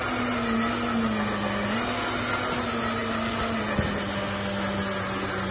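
Remote-control truck's simulated engine sound idling: a steady low hum on one held pitch that dips slightly a couple of times.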